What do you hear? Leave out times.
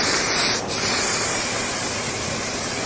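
Aerosol hair spray hissing onto a mannequin's short haircut in two blasts.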